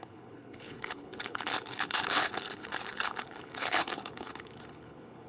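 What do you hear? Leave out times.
Foil trading-card pack wrapper torn open and crinkled by hand.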